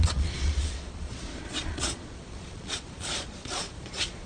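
Pencil sketching on drawing paper: a faint series of short, light scratching strokes, roughly one or two a second, with a soft low thud on the desk at the start.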